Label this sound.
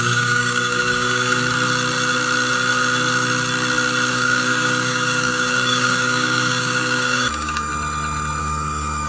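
stepper motor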